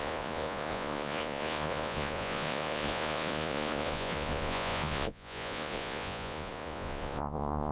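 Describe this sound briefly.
Whitewater of a river rapid rushing and splashing around a kayak, with wind noise on the camera microphone.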